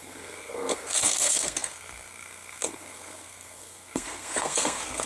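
Hard plastic model-kit sprues being handled and shifted: a burst of clattering and rustling about a second in, a single click near the middle, and more rattling near the end.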